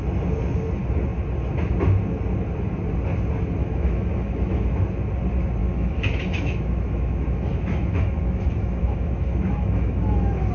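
Hankyu 1300 series electric train standing at a station platform, heard from inside the front car: a steady low rumble and hum. A short cluster of sharp clicks comes about six and a half seconds in.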